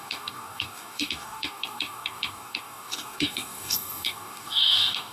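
Stylus tip tapping on a tablet's glass screen during handwriting: an irregular run of faint clicks, the loudest about three and a half seconds in, with a short soft scratch near the end.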